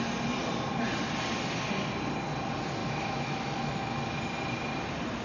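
JR West N700-series Shinkansen train pulling slowly along the platform: a steady rush of wheel and running noise with faint steady whining tones. A high whine stops near the end.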